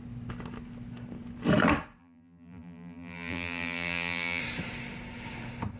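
Rustling and scraping with a few knocks, loudest in a brief, harsh scrape about one and a half seconds in, followed by a soft hissy rustle and two sharp knocks near the end.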